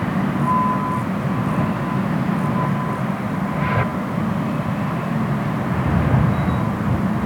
Soundscapes > Urban
Splott - Distant Ice Cream Van Traffic Industry Insects - Splott Beach Costal Path
fieldrecording, splott, wales